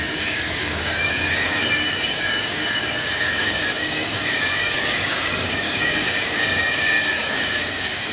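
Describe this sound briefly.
Three-roll plate bending machine rolling a heavy steel plate (about 10 mm thick), with a continuous mechanical rumble and grind of the rollers and drive.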